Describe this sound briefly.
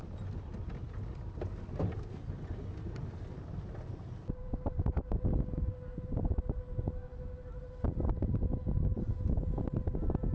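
An open-sided shuttle cart driving along, with a rough low rumble of wind buffeting the microphone.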